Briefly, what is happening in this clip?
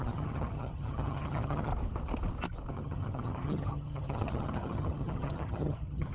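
Mountain bike riding downhill on a dirt and gravel trail: steady wind rush on the GoPro Hero 11's microphone mixed with knobby tyres rolling over the ground, with frequent clicks and rattles from the bike over rough ground.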